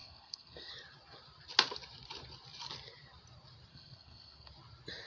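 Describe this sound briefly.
Handling sounds from small Christmas ornaments and plastic packaging.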